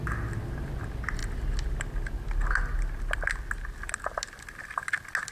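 Underwater sound recording: irregular sharp clicks and snaps over a faint steady hiss, growing louder and more frequent in the second half.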